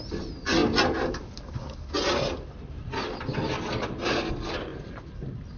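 A handful of rough scraping, rasping sounds about a second apart, the two loudest in the first half, over a low background rumble.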